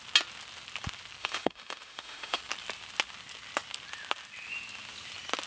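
Small stick campfire crackling, with irregular sharp pops and snaps over a low hiss.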